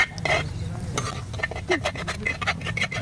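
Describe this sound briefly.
Boiled clam meat tipped into hot masala in a metal wok and stirred in with a steel spoon: the spoon scrapes and clinks against the pan again and again.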